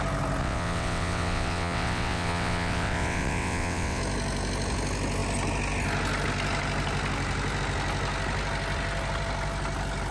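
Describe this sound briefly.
Heavy earthmoving machine's engine running steadily.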